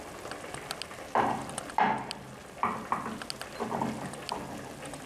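Soaked dried chestnuts tipped from a bowl into a stainless-steel pot of simmering stew, with a few soft knocks and scattered clicks as they drop in and the bowl is handled, over a faint sizzling simmer.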